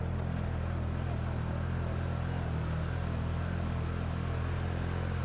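Off-road vehicle engine running at a steady speed: a constant low drone with rough noise above it and no change in pitch.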